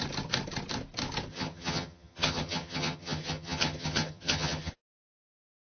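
Typewriter typing: a rapid run of key strikes with a short pause about halfway through, stopping abruptly about four and a half seconds in.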